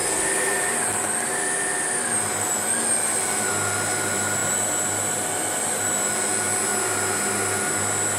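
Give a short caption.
Shark NV801UK upright vacuum cleaner running on carpet: a steady motor hum and high whine that rise briefly in pitch a few times as the floor head is worked back and forth.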